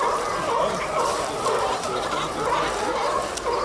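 A crowd of California sea lions barking over one another in a continuous, overlapping chorus.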